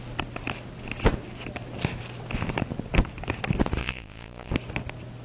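Footsteps of a person walking on a hard, polished hallway floor: sharp heel strikes about once a second with lighter clicks between, over a steady low hum.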